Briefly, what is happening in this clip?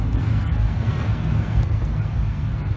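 Low, steady exhaust rumble of lowered cars creeping along at low revs.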